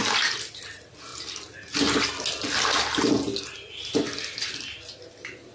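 A hand mashing and mixing marinated raw chicken with chopped onions in a steel bowl: wet mixing sounds in uneven spells with short pauses, fading out near the end.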